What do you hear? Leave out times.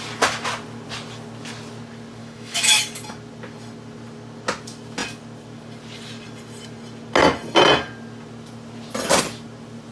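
A ceramic dinner plate being handled and set down on the kitchen counter: light clicks and a rustle.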